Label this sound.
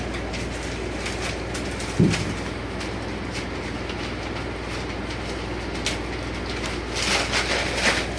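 newspaper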